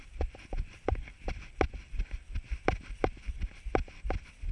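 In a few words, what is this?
footsteps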